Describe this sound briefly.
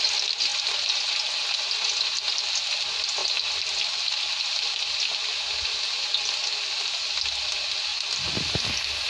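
Sliced onions sizzling steadily in hot oil in a kadhai, with a steel ladle knocking and scraping against the pan as they are stirred. The onions are being fried until light golden.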